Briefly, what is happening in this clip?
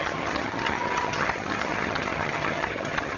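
Gymnasium crowd applauding and cheering as a dance routine ends, breaking out suddenly.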